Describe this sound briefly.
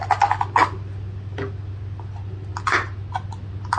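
Fingernails picking and scratching at the protective cover on a small jar of sugar body scrub.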